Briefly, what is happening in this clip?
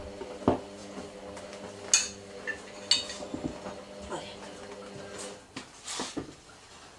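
Clinks and knocks of kitchen items (jars, a utensil holder, a wooden cutting board) being picked up and set down on a stone worktop while it is cleaned, several sharp knocks scattered through.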